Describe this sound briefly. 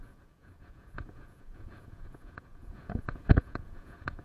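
Irregular clicks and knocks from walking a dog on a concrete sidewalk, picked up by a body-worn camera.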